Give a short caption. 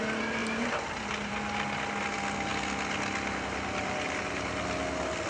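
Lockheed Super Constellation's four Curtiss-Wright R-3350 radial engines running as the airliner taxis.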